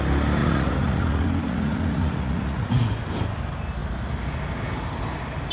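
Heavy truck's engine running close by in street traffic; its low hum fades about two and a half seconds in. A short hiss follows, and a brief high squeal comes near the end.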